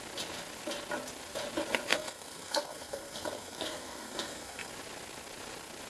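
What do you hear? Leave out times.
Young carrion crow dipping its beak in a stainless steel bowl of water.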